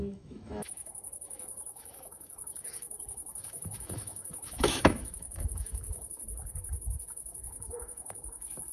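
Cicadas singing: a steady, high-pitched buzz that starts suddenly about half a second in. A single knock sounds about halfway through.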